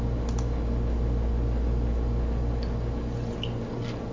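A few faint computer mouse clicks over a steady low hum that pulses about three times a second.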